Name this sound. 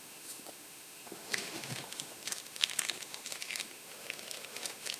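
plastic wrapper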